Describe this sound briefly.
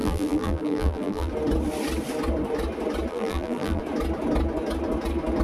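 A motorboat's engine running steadily under way, with a fast, even low pulse.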